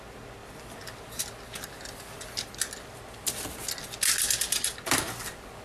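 Small clicks and taps from objects being handled at a desk, over a low steady room hum, with a quick run of sharp clicks about four seconds in and a single knock just after.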